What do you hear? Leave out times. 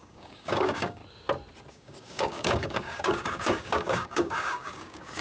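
Plastic dash trim bezel of a Chevrolet Tahoe being tugged and pried at by hand, giving an irregular series of sharp clicks, knocks and rattles as it is worked against its clips. The bezel stays stuck.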